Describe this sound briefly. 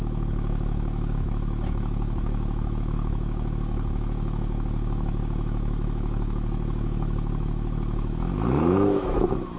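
2016 BMW 435i xDrive's N55 turbocharged inline-six idling cold through an M Performance exhaust.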